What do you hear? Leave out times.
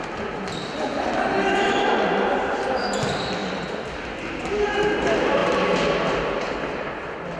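Futsal ball being kicked and bouncing on a hard indoor court, with several sharp knocks. Players shout and call to each other throughout, with the hall's echo.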